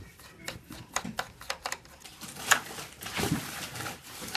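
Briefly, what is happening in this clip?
Small screwdriver turning out screws in the plastic underside of a Dell Precision laptop: irregular clicks and scrapes of the bit in the screw heads, with light handling of the case.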